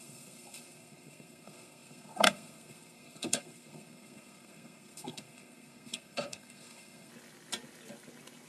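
Scattered sharp metallic clicks and taps as a hand works the parts of a Wilesco D5 toy steam engine, the loudest a little under two and a half seconds in and a quick double click about a second later, over a faint hiss while the boiler heats up.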